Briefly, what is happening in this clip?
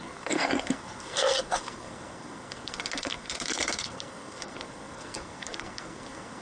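Intermittent clicks, taps and short scrapes of metal parts being handled and fitted together while an electric jackhammer's housing is reassembled.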